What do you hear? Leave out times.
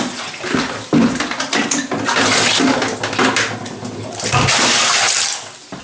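Water poured from a bucket into a front-loading washing machine's drum, splashing in several gushes with short breaks between them.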